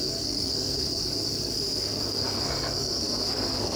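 Truck-mounted borewell drilling rig running: a steady, loud engine and compressor drone with a deep hum, and a constant high hiss above it.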